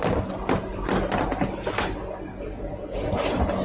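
Small tools and parts handled on a repair bench: a quick run of sharp clicks and light knocks in the first two seconds, then a soft scraping hiss near the end.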